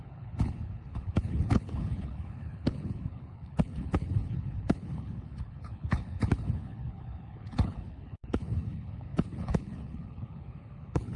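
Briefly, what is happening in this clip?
Fireworks display.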